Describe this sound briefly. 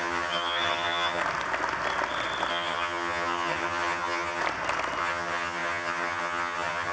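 Large convention crowd applauding steadily.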